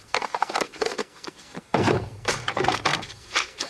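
Plastic containers and small tools knocking and rattling as they are handled: a string of irregular knocks and clatters.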